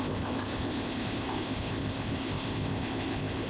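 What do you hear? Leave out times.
Freight train of steel hopper wagons rolling past: a steady rolling rumble of wheels on rail, with a constant humming tone running through it.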